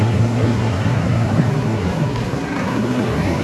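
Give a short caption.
Truck engine running as the truck drives slowly, with road and wind noise coming in through the open cab window.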